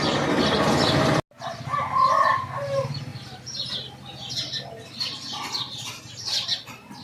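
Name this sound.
rooster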